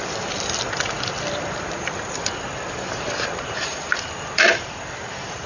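Sliced raw onions rustling as a hand scoops and scrapes them off a plastic plate into a pot, with scattered light clicks and a sharper knock about three-quarters of the way through, the loudest sound.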